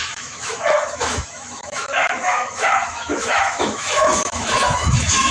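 Small dogs giving a string of short, repeated yaps and whimpers.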